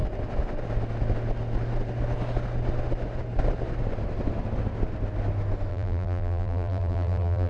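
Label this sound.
motorcycle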